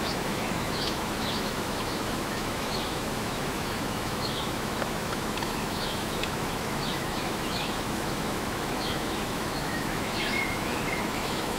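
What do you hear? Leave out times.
Birds chirping and singing over quiet outdoor ambience.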